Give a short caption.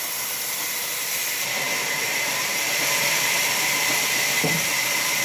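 Sawmill band saw running with a steady high whine and hiss as its blade rips lengthwise through a log.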